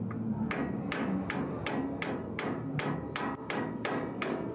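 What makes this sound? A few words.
hammer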